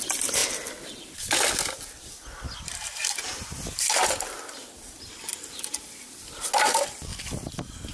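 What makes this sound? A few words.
firewood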